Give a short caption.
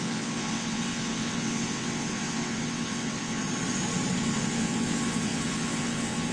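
Diesel locomotive engine running steadily as a train passes.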